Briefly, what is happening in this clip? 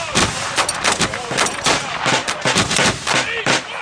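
Irregular musket fire: many sharp shots in quick, uneven succession from a line of flintlock muskets.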